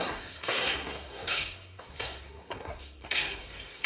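Rustling and clinking as a grow tent's fabric cover is dragged over its metal pole frame, in a series of short bursts, about six in four seconds.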